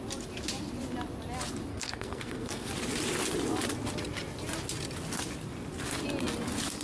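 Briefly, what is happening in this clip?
Footsteps crunching along a woodland dirt trail strewn with pine needles and twigs, with indistinct voices in the background.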